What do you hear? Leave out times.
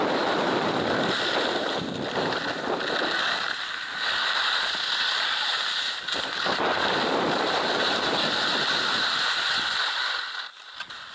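Skis carving and scraping over hard-packed snow at speed, swelling in surges with each turn, mixed with wind rushing over the camera's microphone.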